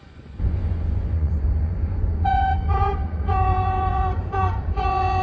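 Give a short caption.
Diesel locomotive's air horn sounded over the low rumble of the train: a few longer blasts.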